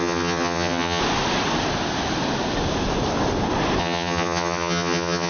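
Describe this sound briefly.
Mediterranean surf breaking and washing up a sandy beach.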